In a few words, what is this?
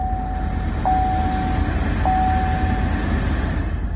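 pickup truck engine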